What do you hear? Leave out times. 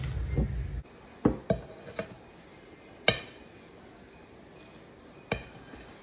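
A metal spatula clinking against a glass cake stand while spreading caramel around a cake: several sharp separate clinks at irregular moments.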